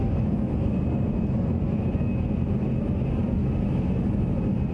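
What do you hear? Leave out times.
Tokaido Shinkansen Nozomi train running at speed, heard inside the passenger cabin: a steady rumble with a faint, even high whine.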